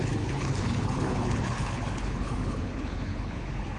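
Street traffic noise: a passing motorcycle's engine hum fades away in the first second, leaving a steady rush of road traffic.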